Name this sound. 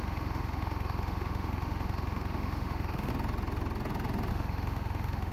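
tractor engine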